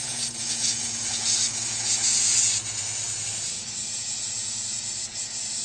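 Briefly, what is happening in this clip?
Compressed air hissing and spitting out of pop-up sprinkler heads as the zone is blown out, clearing the last water from the lines, with a steady low hum beneath it.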